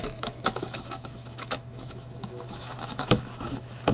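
Cardboard packaging being handled and pulled at: scattered light rustles, scrapes and clicks of card, with a few sharper clicks in the second half.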